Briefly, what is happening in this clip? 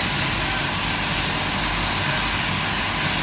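Steady mechanical hum of workshop machinery, even throughout.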